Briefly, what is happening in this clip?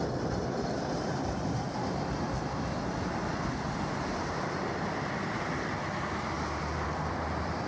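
Vintage Ganz UV tram running on street track: a steady rumble and rattle of its wheels and body on the rails, mixed with road traffic.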